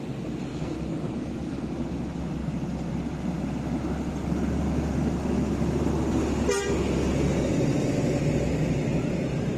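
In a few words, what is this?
truck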